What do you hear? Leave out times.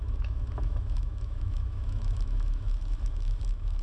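Off-road vehicle engine running steadily as it rides a rough dirt trail, under a heavy low rumble.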